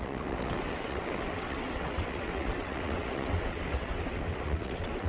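Swollen, muddy river rushing past the bank: a steady wash of flowing water, with an uneven low rumble underneath.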